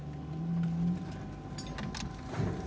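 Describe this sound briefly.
Isuzu VehiCross's V6 engine running inside the cabin as the SUV crawls over a rough dirt trail. The engine note swells several times under throttle, with a few sharp knocks from the body jolting over rocks and a thin steady whine.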